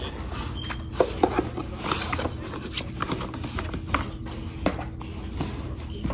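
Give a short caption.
Fabric padding of a Doona infant car seat cover rustling and being pressed into place, with scattered small clicks and knocks from its snaps and plastic frame.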